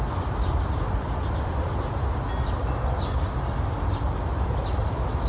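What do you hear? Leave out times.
Small birds chirping again and again, short high calls scattered throughout, over a steady low rumble. A few louder short calls in a lower pitch come in between.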